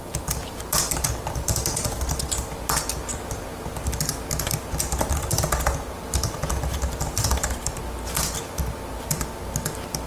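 Typing on a Xiaomi wireless Bluetooth keyboard with round keys: a quick, irregular run of light key clicks, with a few keystrokes sharper than the rest.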